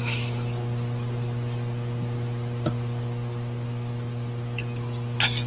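Steady low electrical hum on the microphone, with a short hiss just after the start, a single click about two and a half seconds in and a quick cluster of clicks near the end.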